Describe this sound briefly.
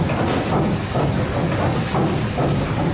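Paddle steamer Waverley's three-cylinder diagonal triple-expansion steam engine running under way, its cranks and rods turning.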